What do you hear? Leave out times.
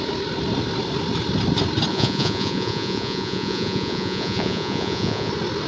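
Long freight train of tarpaulin-covered open wagons rolling past at close range behind an electric locomotive: a steady, loud rumble of steel wheels on the rails.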